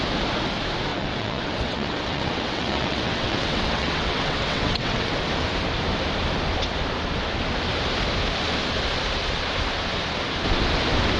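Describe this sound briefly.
Sea surf breaking and washing over jetty boulders.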